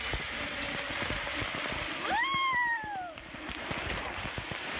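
Rider going down a racing water slide: running water hissing over the slide surface with many dull bumps and knocks of the body and camera against the slide. A single falling yell rings out about two and a half seconds in.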